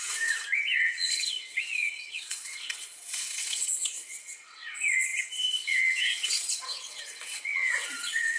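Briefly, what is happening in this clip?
A scythe swishing through a stand of stinging nettles in repeated short strokes, cutting the plants. Birds chirp and whistle in the background.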